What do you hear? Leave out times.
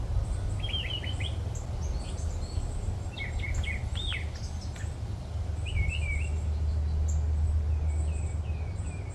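Birds chirping and calling outdoors: many short high calls scattered throughout.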